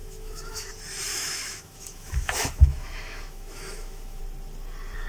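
Handling of a foaming glass jar of fermenting sugar wash: soft hissy sounds come and go, with two dull knocks about two and a half seconds in.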